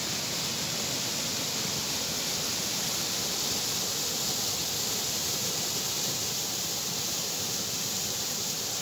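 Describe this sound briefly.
Waterfall pouring into a rocky plunge pool.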